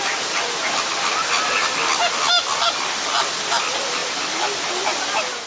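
A group of flamingos honking: many short, goose-like calls overlapping, the loudest cluster in the middle, over a steady noisy background, fading out at the end.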